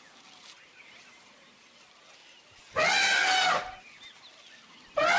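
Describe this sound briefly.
Elephant trumpeting.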